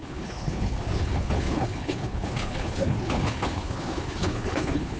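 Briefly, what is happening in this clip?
Train running on the rails, heard from the rear cab: a steady rumble of the wheels with clickety-clack over rail joints and switches.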